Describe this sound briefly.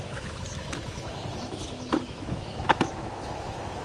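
Outdoor background noise with a bird chirping briefly a couple of times, and a few sharp knocks and clicks as a plastic basin and other things are handled at the water's edge.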